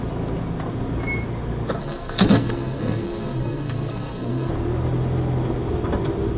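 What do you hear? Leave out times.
Nathan Airchime K3 train horn fitted to a Scion xB, heard muffled from inside the closed cabin.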